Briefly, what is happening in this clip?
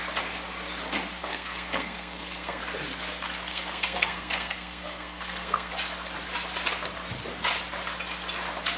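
Small handling noises: scattered soft clicks and rustles.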